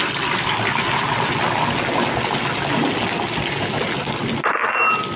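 Beaten egg sizzling steadily as it fries in a non-stick pan over a gas flame. A short ringing clink comes about four and a half seconds in.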